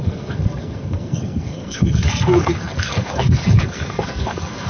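Shallow seawater splashing unevenly as a loaded kayak is pushed through the shallows by someone running in the water behind it.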